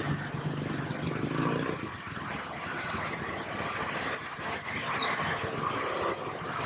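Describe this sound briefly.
Many motorcycles and scooters running at low speed as they cross the railway tracks together, engines overlapping.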